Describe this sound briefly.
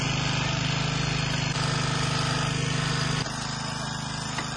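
Small petrol engine of a hydraulic rescue-tool power unit running steadily.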